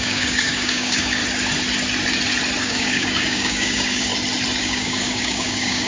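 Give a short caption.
Water running steadily into a fish tank, an even rushing with a steady low hum underneath.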